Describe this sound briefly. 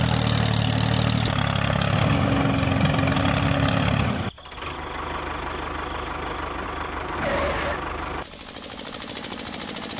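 A vehicle engine running, in several segments broken by brief drop-outs.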